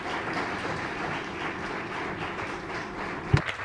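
Audience applauding steadily, with a single thump about three and a half seconds in, starting to fade near the end.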